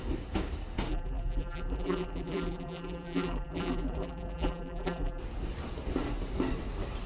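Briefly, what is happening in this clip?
Kintetsu 80000 series Hinotori limited express train rolling slowly past, its wheels clattering over the rail joints in repeated clusters of beats.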